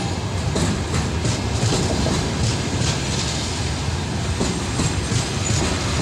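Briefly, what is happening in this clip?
Passenger train coaches rolling past as the train pulls out, with a steady rumble of wheels on rails and a regular clickety-clack as the wheels cross rail joints.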